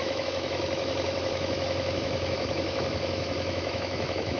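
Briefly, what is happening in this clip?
Diesel engines of a JCB 3DX backhoe loader and an Eicher tractor running steadily at idle.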